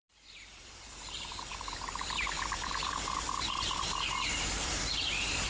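A nature soundscape fades in from silence about a second in. A frog-like croak repeats about four times a second and stops near the end, with short bird chirps above it.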